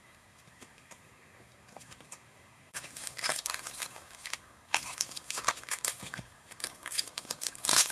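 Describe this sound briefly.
Wrapper of an Epoch J.League trading-card pack being torn open and crinkled by hand.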